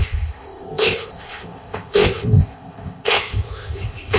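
Sharp knocks on the wood framing, five of them about a second apart, each with a brief ringing tone after it.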